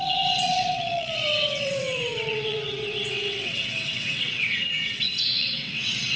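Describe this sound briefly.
Woodland ambience of birds chirping and calling over a soft steady hiss.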